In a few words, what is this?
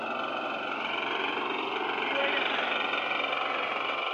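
reaper engine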